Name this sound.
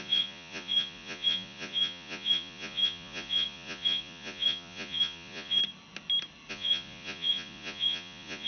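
transmitter beep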